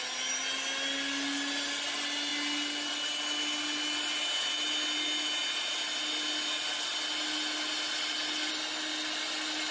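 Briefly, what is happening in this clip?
Rotary tool spinning a felt bob loaded with polishing compound against a pistol barrel's feed ramp: a steady high motor whine with the rubbing of the felt on the steel.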